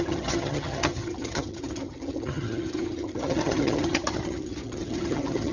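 A loft full of racing pigeons cooing over one another in a continuous, wavering drone, with scattered short flutters and clicks of wings as a bird flaps past.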